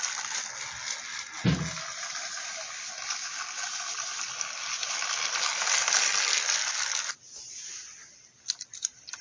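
Motorized Real Steam Percy toy train running along plastic track: a steady clattering whir of its motor and wheels, with one dull thump about two seconds in. The running noise cuts off suddenly about seven seconds in, and a few light clicks follow as the engine is handled.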